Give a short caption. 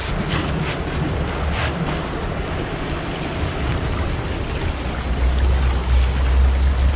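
Shallow river water rushing over rocks in a steady wash.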